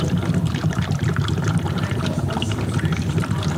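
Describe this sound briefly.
HHO electrolysis cell running at full power, gas bubbling steadily through the water and electrolyte in a dense fizzing churn, with a steady low hum underneath.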